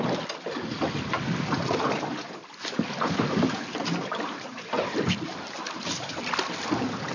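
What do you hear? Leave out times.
Water sloshing and splashing against a small boat, an uneven, churning noise with frequent short splashes.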